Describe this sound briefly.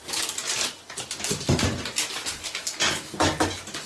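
Irregular knocks, bumps and rustles of household things being handled and put away while tidying up, with about six sharper knocks spread through the stretch.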